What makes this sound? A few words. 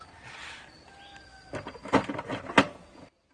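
blender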